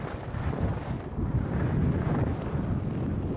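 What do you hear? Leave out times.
Wind rushing over the microphone of a skier's camera during a downhill run, mixed with the skis scraping on packed snow.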